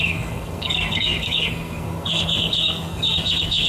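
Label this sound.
bird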